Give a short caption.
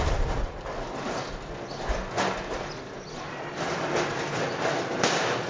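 Metal platform cart rolling on its casters over pavement, rattling continuously, with louder clattering jolts now and then.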